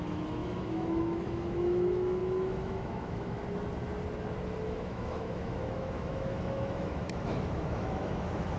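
Keikyu New 1000 series train running, heard inside the car: the Toyo IGBT-VVVF inverter's motor whine rises slowly in pitch over steady rumble as the train gathers speed.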